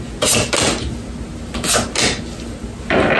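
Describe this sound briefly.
Tarot cards being handled and laid on a wooden table: two pairs of light card clicks.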